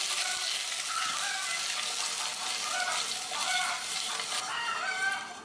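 Steamed semolina balls being stirred in a pan of sizzling tempering (oil with mustard seeds, chilli flakes and sesame): a steady sizzle with stirring sounds, and one sharp knock near the end.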